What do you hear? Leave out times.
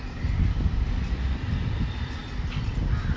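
Uneven wind rumble on the microphone of a handheld camera.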